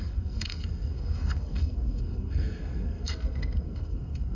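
Scattered light clicks and small rattles, the sharpest about three seconds in and several more in quick succession near the end, over a steady low rumble.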